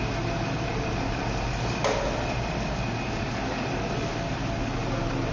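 Steady machine-like hum and hiss of room noise, with one sharp knock about two seconds in.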